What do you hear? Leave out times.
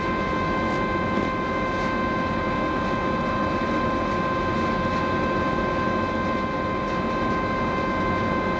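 Steady machinery hum of a large cruise ferry, the Silja Symphony, carried across the harbour, with several constant whining tones over an even rumble.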